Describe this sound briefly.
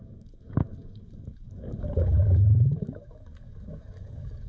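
Underwater sound picked up by a camera in its housing.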